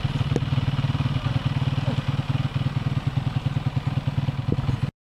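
Off-road trail motorcycle engine idling with an even, steady beat, with a light click and a knock over it; the sound cuts off abruptly near the end.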